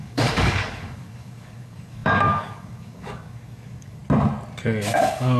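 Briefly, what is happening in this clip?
A metal soup pot handled on a granite countertop: four sharp clanks and knocks, the loudest one ringing briefly.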